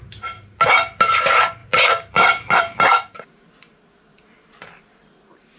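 A serving spoon scraping thick tomato sauce out of a frying pan: about six quick scrapes over two and a half seconds, with a faint ringing from the pan. It then goes quiet apart from a few small clicks.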